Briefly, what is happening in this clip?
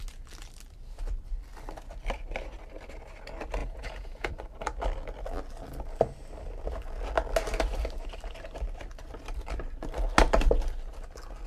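Hands tearing open foil trading-card pack wrappers, with many short rips and the crinkling of the wrappers and loose plastic wrap.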